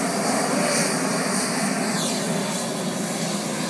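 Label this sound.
balloon burner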